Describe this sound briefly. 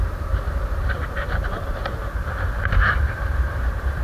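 Wind buffeting an action camera's microphone in tandem paraglider flight, a steady low rumble.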